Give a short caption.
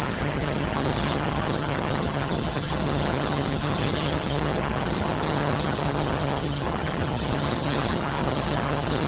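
A vehicle in motion, heard as a loud, steady, unbroken rush of engine and road noise, with wind buffeting the microphone.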